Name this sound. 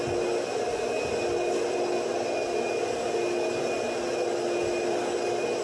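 shop vacuum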